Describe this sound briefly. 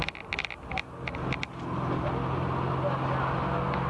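Neoplan AN440 transit bus running at freeway speed, heard from inside the cabin: a steady engine and road drone.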